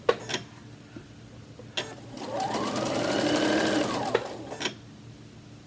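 Domestic sewing machine: a few sharp clicks, then a short run of stitching of about two seconds in which the motor speeds up and slows down again, ending in a click. The owner calls the machine cranky and due for a cleaning and check-over.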